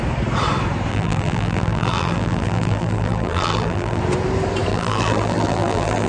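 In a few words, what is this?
breathing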